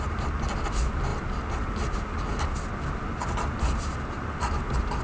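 Sharpie felt-tip marker writing on paper in a run of short, irregular strokes as symbols are drawn out.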